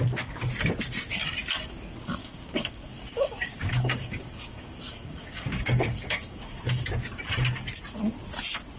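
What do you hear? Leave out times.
White spitz-type puppies playing on dirt: scuffling and scratching, with a few short puppy sounds.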